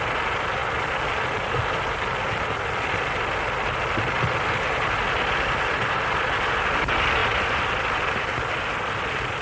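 Steady hiss and rush of steam from a steam locomotive and steam shovel at work, even in level throughout.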